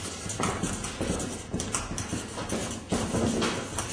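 Two felt-tip markers scribbling on paper, an irregular run of strokes about two a second.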